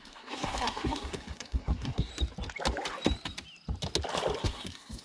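Water splashing with irregular knocks and clatter on a fishing boat as a small hooked bass is played at the surface beside the boat.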